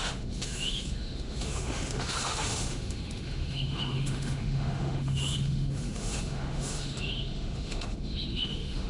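Footsteps on a paved street, with short high bird chirps every second or so over a low steady hum.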